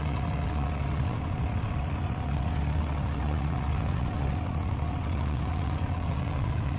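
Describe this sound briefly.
Swaraj 963FE tractor's diesel engine running steadily under load as it pulls a two-bottom reversible mouldboard plough through the soil, with a thin steady whine above the deep engine rumble.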